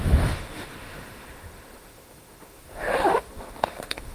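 A zipper pulled once in a short rasp about three seconds in, after some soft handling rustle at the start.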